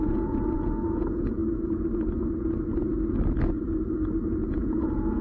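Tern HSD electric bike riding along a rough, wet road: a steady loud hum and rumble, with a thinner higher whine that stops about a second in and comes back near the end. Two sharp knocks, the second louder, come from bumps in the road surface.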